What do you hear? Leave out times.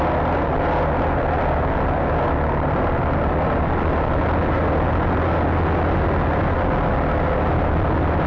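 Suzuki DR-Z400 single-cylinder four-stroke dirt bike engine running steadily while riding, with wind rushing over the microphone.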